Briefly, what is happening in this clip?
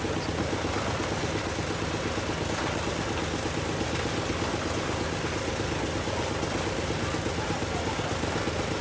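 Engine of a small borehole drilling rig running steadily at constant speed with a fast, even beat, as the rig drills out sand.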